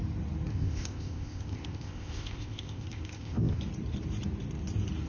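Low, steady outdoor background rumble with a few faint clicks and one dull thump about three and a half seconds in.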